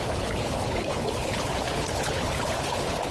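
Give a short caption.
Fast river water rushing steadily past the rocky bank.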